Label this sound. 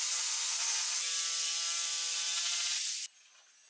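saw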